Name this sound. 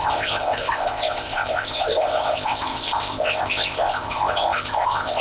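bath water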